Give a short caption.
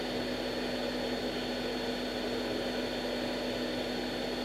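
Daewoo DMV-500 CNC vertical machining center's spindle running, a steady motor whine.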